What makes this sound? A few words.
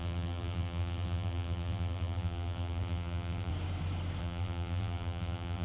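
excavator engine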